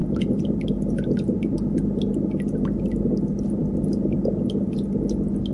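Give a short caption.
Aquarium room ambience: a steady low hum with a soft haze of water noise beneath, dotted with faint, irregular ticks and clicks.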